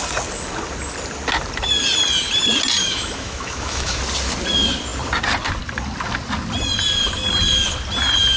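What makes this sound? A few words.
utensils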